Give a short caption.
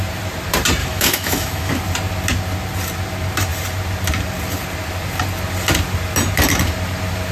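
Steady low hum of running commercial kitchen machinery, with scattered clinks and knocks from a metal pizza pan and a cardboard pizza box being handled.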